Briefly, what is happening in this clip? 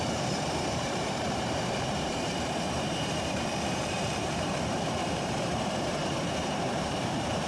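Antonov An-22's four Kuznetsov NK-12MA turboprops running steadily with their contra-rotating eight-blade propellers turning, a loud, even drone under a high turbine whine.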